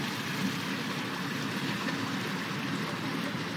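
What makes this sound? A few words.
arena ambience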